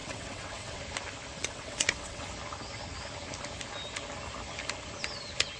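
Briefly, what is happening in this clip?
Knife cutting a steamed cabbage-and-egg cake in a steel plate, the blade clicking sharply against the metal a few times. Faint birds chirp in the background.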